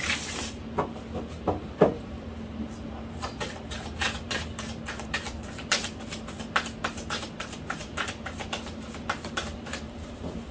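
A deck of tarot cards being shuffled by hand: a run of quick, soft card flicks and slaps, sparse at first and coming thick and fast from about three seconds in until near the end.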